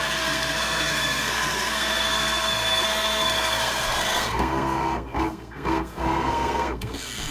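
Portable mini turbine washer's small electric motor running in soapy sink water in its back-and-forth wash mode: a steady whir with a constant high tone. About halfway through, the whir cuts off abruptly, leaving a quieter hum that stops and starts several times.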